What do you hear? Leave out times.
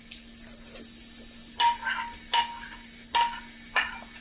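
Metal spoon clinking against a glass bowl while scooping cereal and milk.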